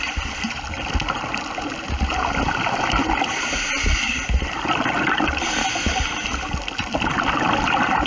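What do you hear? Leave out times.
Scuba diver's breathing heard underwater.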